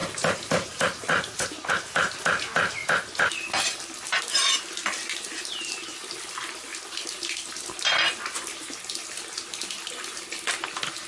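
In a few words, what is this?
cleaver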